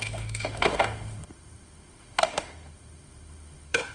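Light clatter of garlic cloves and shallots tipped into a plastic blender jar, followed by a few separate short knocks, two close together about halfway through and one near the end.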